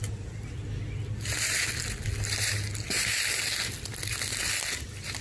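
Footsteps crunching through dry dead leaf litter, starting about a second in at roughly one step a second.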